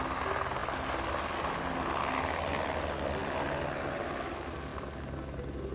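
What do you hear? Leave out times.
Helicopter running close by.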